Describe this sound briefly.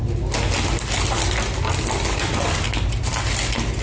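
White paperboard packaging boxes handled on a table: a run of paper rustles, scrapes and light knocks, over a steady low hum.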